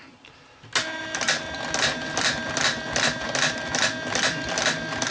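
A 3D-printed coil winder starts turning about a second in and runs steadily: a machine hum with a turn counter clicking about three times a second, one click for each turn of the bobbin as copper wire winds on.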